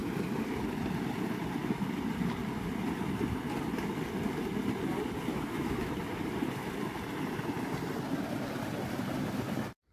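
Water gushing steadily from an irrigation pipe into a stone tank and spilling over its edge onto stones in a continuous splashing rush.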